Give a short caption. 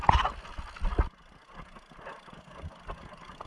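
Mountain bike riding over a rough trail.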